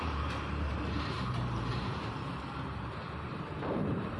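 Heavy diesel truck engine running at low speed as it drives up onto a roll-on/roll-off ferry. It is a steady low rumble, with a brief louder swell about four seconds in.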